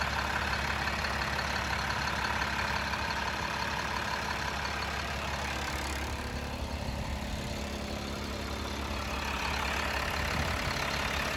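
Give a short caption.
Caterpillar C7 inline-six diesel engine of a 2007 Thomas Saf-T-Liner C2 school bus idling steadily, its level rising and falling a little.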